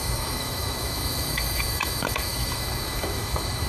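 A few sharp clicks about two seconds in, from a Copenhagen wintergreen snuff tin being handled as a dip is packed, over a faint steady high-pitched chirring of insects.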